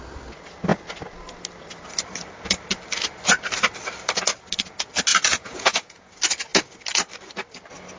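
A run of irregular light clicks, taps and scratchy ticks of handling, some sharper than others, dying away about seven and a half seconds in.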